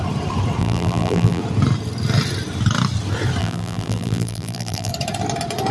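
Several motorcycle engines running at idle and low speed close by as the bikes roll past, a steady low engine sound with no pauses.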